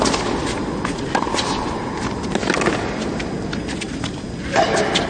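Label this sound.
tennis ball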